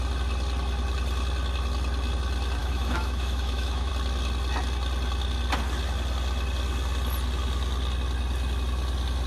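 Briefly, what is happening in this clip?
Diesel engine of a truck-mounted borewell drilling rig running steadily with a deep hum.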